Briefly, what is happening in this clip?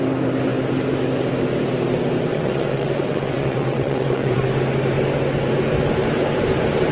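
M24 Chaffee light tank driving slowly.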